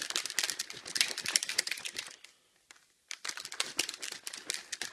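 A protein shake being shaken hard in a shaker bottle: fast, dense rattling in two bouts, with a short pause about two and a half seconds in.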